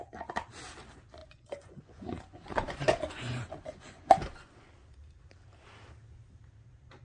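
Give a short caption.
Bull terrier gnawing a hard chew toy: irregular crunching and clicking of teeth on the toy in bursts with short pauses.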